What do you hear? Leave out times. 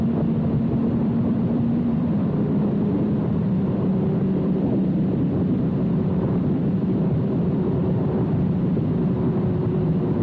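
2006 Suzuki GSX-R1000's inline-four engine through a full carbon/titanium Yoshimura exhaust, running at steady cruising throttle.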